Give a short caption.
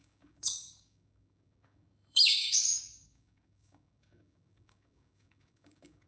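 Pet lovebirds chirping.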